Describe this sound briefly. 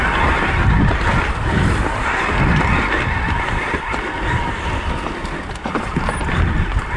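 Mountain bike climbing a loose, rocky trail: tyres crunching over stones with scattered clicks and knocks, and wind buffeting the microphone in uneven low gusts.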